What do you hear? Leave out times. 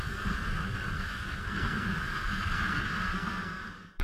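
Boat's motor running steadily underway, with water rushing along the hull and wind on the microphone.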